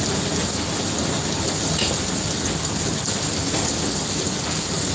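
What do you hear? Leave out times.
Steady crackling sizzle of food frying in a pan on the stove.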